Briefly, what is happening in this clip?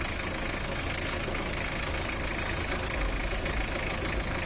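Nissan R2 engine running steadily at idle.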